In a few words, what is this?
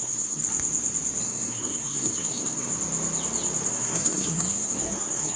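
cricket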